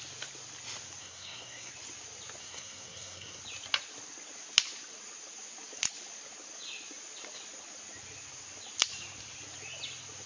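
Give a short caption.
Dry twigs snapping by hand for kindling: about a dozen sharp, separate cracks. Behind them runs a steady high-pitched drone, with scattered bird chirps.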